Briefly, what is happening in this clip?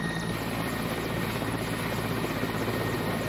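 MChS Mi-8 helicopter running on the ground: a steady turbine whine over the rotor noise.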